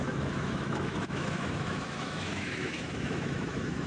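Engine of a moving vehicle running steadily, with the hiss of wind and tyres on a wet road.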